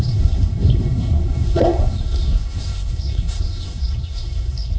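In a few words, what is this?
metal clang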